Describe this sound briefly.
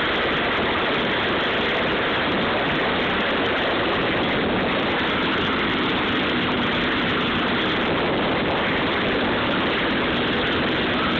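Piston engine and propeller of a single-engine high-wing light airplane running steadily in flight, heard from inside the cabin as loud, even engine and propeller noise.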